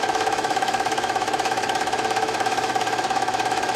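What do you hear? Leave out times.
Home-movie film projector running: a steady whirr with a fast, even clatter from its film-advance mechanism.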